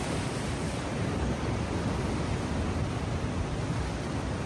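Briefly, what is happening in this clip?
Steady rush of ocean surf, with wind buffeting the microphone.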